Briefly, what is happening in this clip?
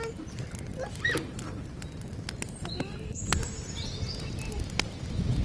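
Scattered sharp clicks and light rustling of cardboard pieces being handled, with a few short bird chirps in the background.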